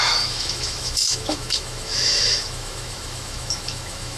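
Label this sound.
sigh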